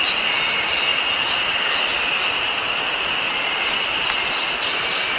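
Chorus of Ezo harusemi cicadas (Terpnosia nigricosta) making a steady, high drone. A songbird adds a few quick, high, falling notes right at the start and again about four seconds in.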